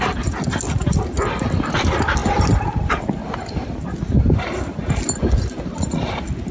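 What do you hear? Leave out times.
Dogs romping in snow: a run of irregular soft thuds from feet in the snow.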